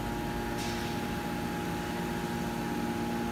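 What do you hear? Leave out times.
Hydraulic power unit of a metal baler running steadily with a constant hum. Its tone shifts a few times under changing load as the rams work.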